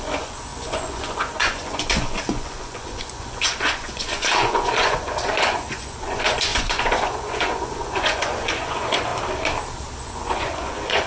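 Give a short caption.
Sparse, faint clicks and knocks of plastic balls rolling and bumping in a plastic roller-circuit cat toy as a kitten paws at them.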